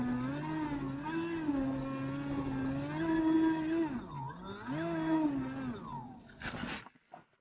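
Brushless electric motor and propeller of a ZOHD Talon GT Rebel fixed-wing, heard from its onboard camera, whining with its pitch rising and falling as the throttle changes. The whine dips sharply just before four and a half seconds in, comes back, then winds down about six seconds in. About six and a half seconds in there is a short burst of noise as the plane touches down in the grass.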